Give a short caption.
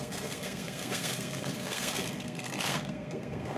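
Plastic packaging crinkling and rustling as it is handled.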